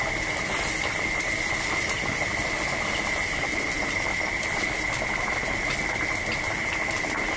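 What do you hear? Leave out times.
Fish curry broth boiling in a wok over a wood fire, bubbling with scattered small pops and crackles, over a faint steady high whine.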